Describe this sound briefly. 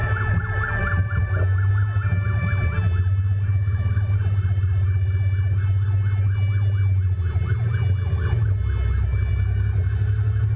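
Fire engine siren sounding in a fast, repeating up-and-down yelp over a steady low hum and several fixed high whining tones.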